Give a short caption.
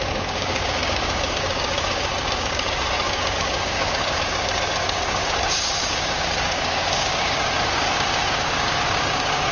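Engine of a 1969 Lima 700T truck crane running steadily with a low hum.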